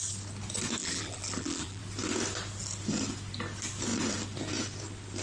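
A person chewing a dry, crumbly snack, with short chewing sounds coming about every half second to second.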